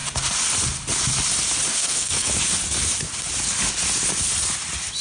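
Thin white plastic wrapping crinkling and rustling as hands dig into it and pull an item out, a dense run of crackles that eases off near the end.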